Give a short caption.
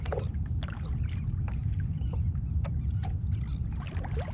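Water splashing and lapping against a stand-up paddle board and its paddle as the board is paddled, in short irregular splashes and small knocks over a steady low rumble.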